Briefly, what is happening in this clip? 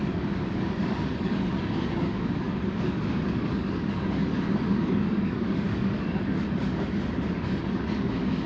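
Steady rushing of a river's current, a continuous even noise with a low rumble.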